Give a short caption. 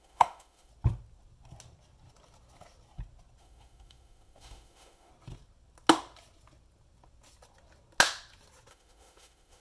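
The snap clips of a UE Roll speaker's casing clicking into place one by one as the halves are pressed together around the edge.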